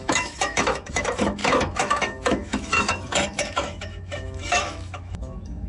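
Stainless steel exhaust pipe clinking and knocking against metal as it is worked into place under a Suzuki Jimny's frame: a run of sharp metallic taps, several a second, some with a brief ring.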